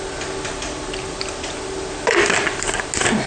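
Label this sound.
handling noise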